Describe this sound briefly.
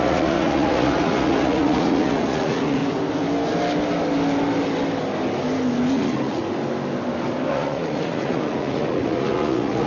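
A pack of 305 Racesaver winged sprint cars racing, several 305-cubic-inch V8 engines running hard at once, their pitches rising and falling in overlapping waves as the cars lap.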